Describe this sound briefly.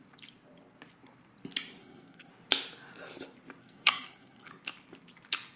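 Close-miked chewing of buttery deshelled seafood.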